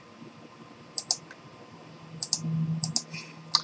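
Computer mouse button clicks, several short sharp clicks mostly in close pairs, with a faint low hum from about halfway through.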